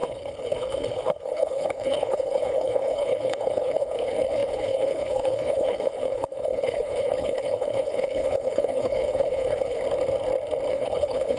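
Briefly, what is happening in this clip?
Steady rushing wind noise on the microphone of a camera riding along on a cyclocross bike.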